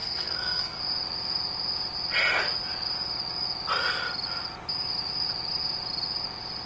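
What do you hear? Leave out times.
Crickets chirring steadily in a high, even tone, with a few short noises over it.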